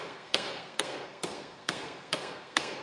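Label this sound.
hammer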